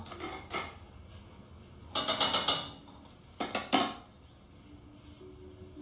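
Pots, pans and utensils clattering on a stove: a dense burst of metallic clanking about one and a half seconds in, then a few sharper clinks around three and a half seconds in.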